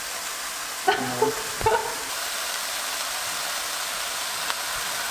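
Onions and mushrooms frying in olive oil in a pan, a steady sizzle, as tofu is crumbled into it by hand. A couple of brief knocks come about a second and a half and one and a half seconds in.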